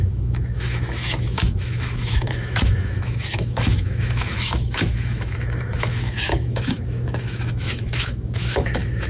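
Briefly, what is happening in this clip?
Paper journaling cards being flipped and slid off a stack by hand.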